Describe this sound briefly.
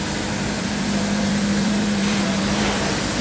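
A machine running steadily nearby, a constant low hum with a hiss over it.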